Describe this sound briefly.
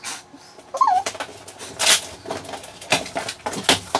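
Cardboard box being handled and pulled across the floor: a run of knocks, scrapes and rustles.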